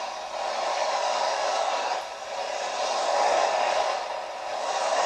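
Competition pulling tractor's diesel engine running flat out under heavy load while it drags the weight sled, a continuous harsh noise that swells and eases a few times.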